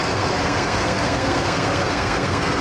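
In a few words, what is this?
air noise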